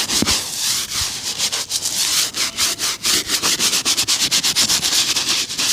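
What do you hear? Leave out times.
Small bristle shoe brush scrubbing a leather shoe in rapid back-and-forth strokes.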